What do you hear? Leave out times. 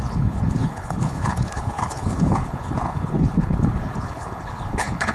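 Hoofbeats of a horse cantering on grass turf, a rhythmic run of dull thuds that grows quieter as the horse moves away towards a show jump.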